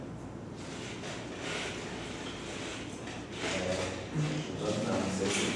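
A classroom window being slid open: a few short scraping, sliding swishes, with quiet voices in the room.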